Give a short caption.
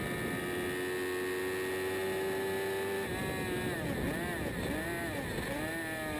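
Spire GT3 sports racing car's engine heard onboard at racing speed: a loud, steady high note that climbs under acceleration.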